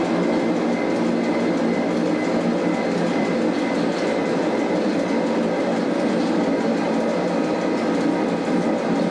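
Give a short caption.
Electric cogwheel railcar of the Zugspitze line running steadily along the track, heard from inside the driver's cab: an even hum of motors and running gear.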